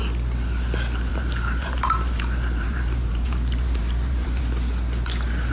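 A man chewing a mouthful of meatloaf with his mouth close to the microphone, quiet and soft, with a couple of faint ticks, over a steady low electrical hum.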